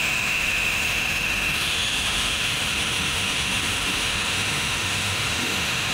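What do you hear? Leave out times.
Laboratory water aspirator (filter pump) on a running tap, a faint steady hiss of rushing water and drawn air as it pulls a vacuum through a Büchner funnel and flask during vacuum filtration.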